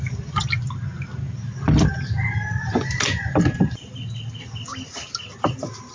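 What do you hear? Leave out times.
Water splashing and dripping as a hand net is worked through the water and emptied into a plastic bucket.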